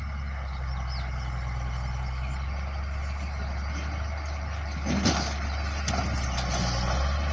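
Motor grader's diesel engine running steadily as its blade pushes a windrow of rocks and soil, with a short louder crunch about four and a half seconds in.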